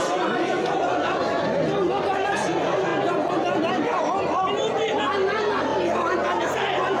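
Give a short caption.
Many people in a crowded church talking over one another at once, a steady loud din of overlapping voices in a commotion, with the echo of a large hall.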